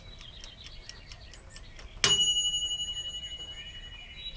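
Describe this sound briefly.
Birdsong chirping over a low steady hum, with faint even ticking.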